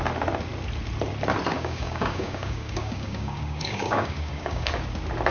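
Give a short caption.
Wet chewing and smacking of a large mouthful of gummy fruit snacks, in short irregular clicks.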